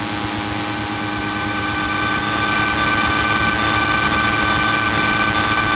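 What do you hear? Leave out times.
Steady cabin drone of a Piper Cherokee's piston engine and propeller in cruise flight.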